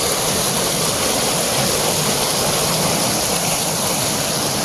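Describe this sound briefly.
Muddy floodwater rushing in a swollen wadi after heavy rain, spilling over a concrete edge in a steady, even rush of water.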